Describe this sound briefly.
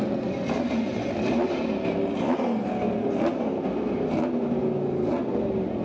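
Ferrari V12 Formula One engine revved repeatedly while standing still.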